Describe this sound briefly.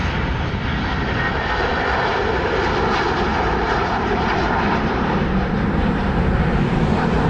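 Aircraft engines at takeoff power, a loud continuous roar that swells.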